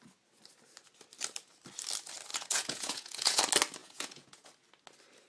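A baseball card pack's wrapper being torn open and crinkled. The crackling is loudest between about one and a half and three and a half seconds in, with a few light clicks before and after.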